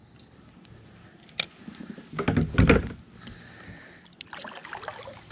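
Kayak paddle strokes: the blade dipping and splashing in the water, with a sharp knock about one and a half seconds in and a louder burst of splashing and knocking around the middle.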